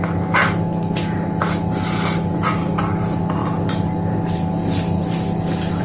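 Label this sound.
hand mixing food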